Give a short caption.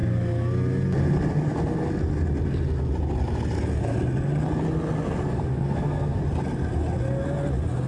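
Ski-Doo E-TEC two-stroke snowmobile engine running under way, its pitch rising and falling several times as the throttle is opened and eased.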